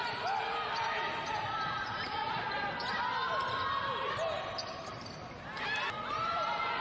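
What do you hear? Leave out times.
Basketball game sound in a large hall: a ball bouncing on the hardwood court amid indistinct voices.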